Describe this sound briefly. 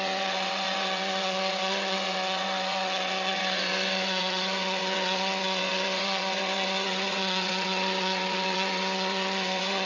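Small two-stroke engine of a gas lawn edger running steadily at high speed as it cuts the edge.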